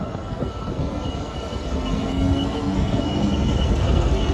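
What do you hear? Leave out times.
Class 66 diesel-electric locomotive running light past at close range.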